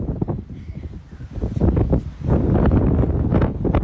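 Strong wind buffeting a phone's microphone in gusts, a loud low rumble that swells about halfway through.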